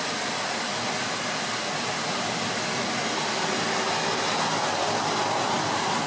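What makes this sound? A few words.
rain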